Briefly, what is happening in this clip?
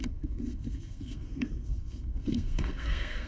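Scattered small clicks, scrapes and rustling as fingers and a small flat-blade screwdriver work at the crimped metal clamp that holds the shift boot to a manual gear lever. A steady low rumble runs underneath.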